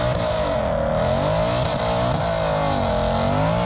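Car engine revving, its pitch climbing and dropping several times in a row.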